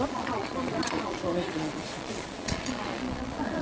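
Indistinct voices of several people talking in the background, with a few short sharp clicks about a second in and again near three seconds.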